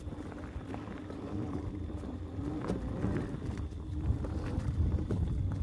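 Mountain bike being ridden along a dirt forest single track: a rough rumble of tyres over dirt and roots with scattered rattles and knocks, and wind buffeting the phone's microphone.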